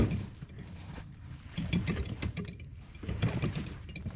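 A heavy deep freezer hauled on a hand truck over wet ground: three heavy low bumps about a second and a half apart, with clattering between them.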